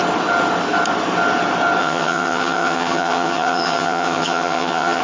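Yoro Railway 620 series electric train running slowly toward the listener, with a steady rumble, an occasional sharp click from the wheels, and a steady pulsing tone.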